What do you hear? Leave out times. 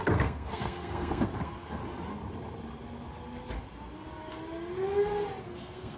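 Garbage truck at work: its engine and hydraulics run with a steady pitched whine that holds, drops out and comes back, broken by a few sharp knocks.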